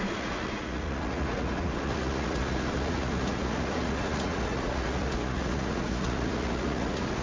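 Yurikamome driverless rubber-tyred automated guideway train pulling away from a station along its elevated concrete guideway, heard from inside the front car: a steady rumble of tyres and running gear.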